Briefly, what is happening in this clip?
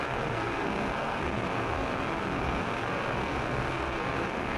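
Paramotor engine and propeller running steadily in flight, mixed with loud wind rush over the microphone, with no change in engine speed.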